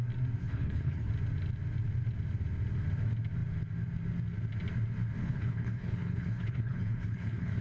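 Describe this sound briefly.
Just Aircraft Highlander's engine and propeller running at high power, a loud steady drone heard inside the cockpit.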